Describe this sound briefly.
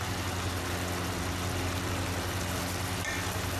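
Pieces of citron fried in oil sizzle loudly as tamarind juice is poured into the pan.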